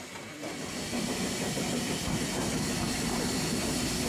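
BR Standard Class 4MT 2-6-4 tank steam locomotive letting off steam: a hiss that builds about half a second in and holds as a steady, loud rush with a low rumble beneath it.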